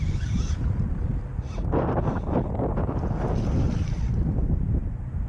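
Wind buffeting the microphone in a constant low rumble, with louder bursts of noise between about one and a half and four and a half seconds in.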